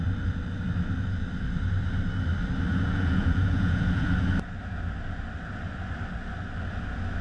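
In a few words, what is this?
motorcycle engine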